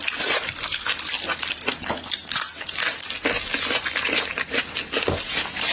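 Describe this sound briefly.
Close-miked wet biting and chewing of Chinese blood sausage, with frequent irregular smacks and sucking noises from the mouth.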